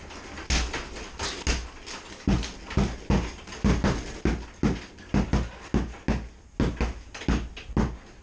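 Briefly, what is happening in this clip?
Heavy punching bag being struck again and again with a tomahawk.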